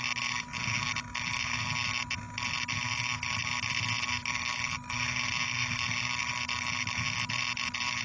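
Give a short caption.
Multirotor drone's motors and propellers whirring steadily, heard through the camera on board.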